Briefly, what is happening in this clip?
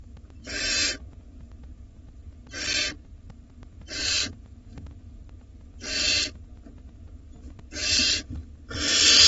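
Barn owl nestlings giving their food-begging call.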